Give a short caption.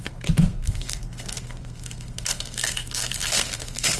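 Foil trading-card pack wrappers being torn open and crinkled while cards are handled.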